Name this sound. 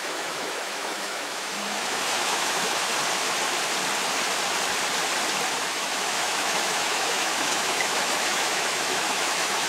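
stream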